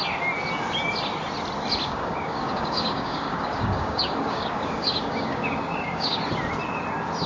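Small birds chirping and calling repeatedly over a steady outdoor rush of background noise.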